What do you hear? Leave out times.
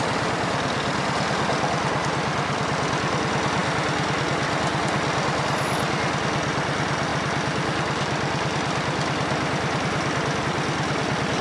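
An engine running steadily with an even low throb.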